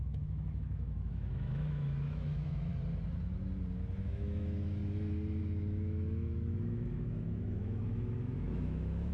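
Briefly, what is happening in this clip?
Off-road vehicle engine running under way, its pitch rising and falling repeatedly as the throttle is opened and eased.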